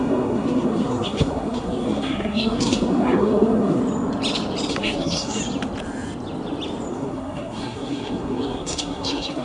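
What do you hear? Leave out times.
Distant jet engine rumble from a climbing Boeing 777-300ER's GE90 engines, fading steadily as the airliner moves away.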